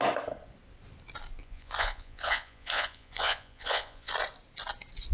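Wooden pepper mill being twisted by hand, grinding peppercorns in a run of crunchy bursts at about two turns a second. A single sharp knock sounds just before the grinding starts.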